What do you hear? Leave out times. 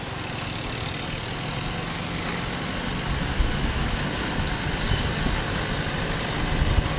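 Suzuki Gixxer 250 motorcycle riding through town traffic.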